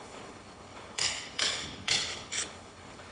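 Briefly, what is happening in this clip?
Sharp metallic knocks and clinks of hand tools working on a disassembled alloy power steering pump with a steel end cap.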